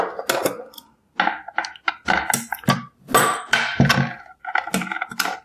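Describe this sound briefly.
Screwdriver work on a steel lock case: irregular clicks, taps and short scrapes of the tool on screws and sheet metal, with metal clatter as the cover plate of the multi-point lock is taken off.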